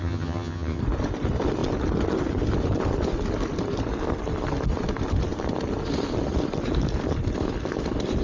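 Wind buffeting the microphone as a rough, steady rumble, with a couple of sharper thumps about halfway and near the end.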